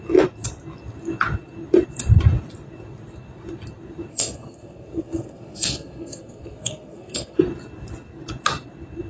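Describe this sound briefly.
Close-up mouth crunching of a brittle slab of 'black star' eating clay, bitten and chewed.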